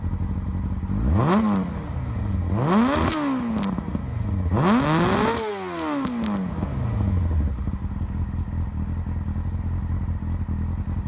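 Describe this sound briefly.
2001 Yamaha R6's inline-four engine running through a custom exhaust: idling steadily.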